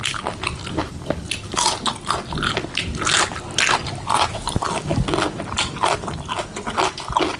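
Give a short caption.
Close-up mouth sounds of eating a spicy seafood salad of unsoaked instant noodles.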